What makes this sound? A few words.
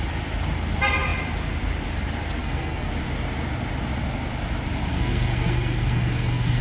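car horn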